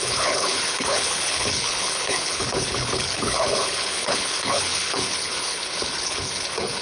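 Chopped tomatoes and onions sizzling in oil in a pan while a metal spoon stirs them, the spoon striking the pan with sharp clicks at irregular moments.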